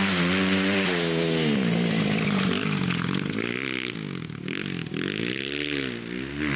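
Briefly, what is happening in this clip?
Pit bike engine revving hard and letting off again and again as it is ridden around a motocross track.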